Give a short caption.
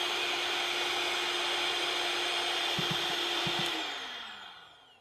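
Electric hand mixer running, its twin wire beaters whirring through eggs and sugar in a glass bowl.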